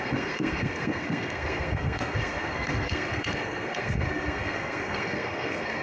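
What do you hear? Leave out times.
Kitchen knife cutting through a slab of set besan barfi in a glass baking dish: soft irregular scraping and knocking as the blade presses down.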